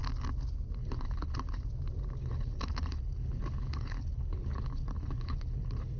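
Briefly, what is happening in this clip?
Chevrolet Colorado ZR2 pickup driving steadily on a gravel dirt road, heard from inside the cab: a constant low road and engine rumble with many small clicks and rattles.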